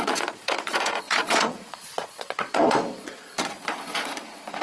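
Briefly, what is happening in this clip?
Interior trim in a 1986 Ford F-150 cab being pried and worked loose from its metal retaining clips: a busy run of irregular knocks, clicks and scrapes.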